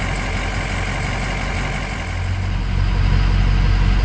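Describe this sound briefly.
A vehicle engine idling steadily.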